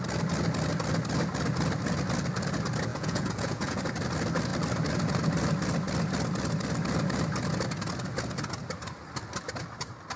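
Radial engine of the Roude Leiw pulling tractor running, a rapid beat of exhaust pulses over a steady low drone, getting quieter near the end.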